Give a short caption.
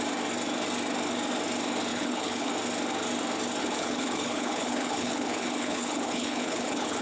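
Milling machine spindle running with an end mill cutting a flat on a metal part, a steady grinding machining noise over the motor's hum.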